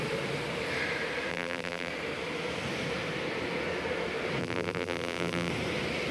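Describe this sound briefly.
Electric go-karts racing on an indoor track: a steady whine from the kart motors that wavers slightly as the karts pass, echoing in the large hall.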